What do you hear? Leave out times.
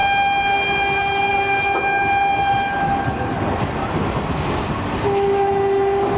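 LHB passenger coaches rolling steadily past on the rails as the train pulls out.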